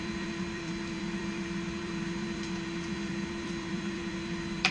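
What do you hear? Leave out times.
Steady electric hum of a forge's air blower running.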